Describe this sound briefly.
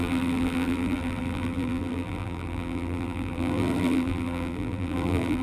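Dual-sport motorcycle engine under way off road, its pitch rising and falling over and over with throttle and gear changes, with wind noise over the microphone.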